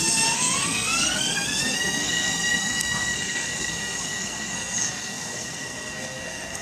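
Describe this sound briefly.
Long Island Rail Road electric multiple-unit train pulling out of the station: steady running noise under a constant high whine.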